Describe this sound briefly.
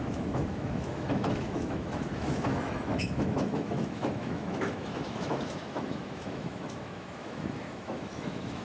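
Passenger train running across a steel trestle viaduct, heard from an open carriage window.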